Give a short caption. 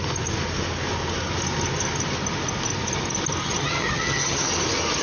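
G-scale garden railway train running past on outdoor track.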